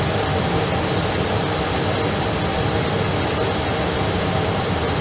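Steady, even cabin noise of an Airbus airliner taxiing, heard from inside the cabin, with its jet engines running at low power.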